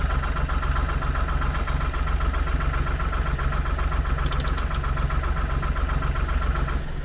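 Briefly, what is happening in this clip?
Tractor engine running steadily with a constant high whine, heard from inside the cab.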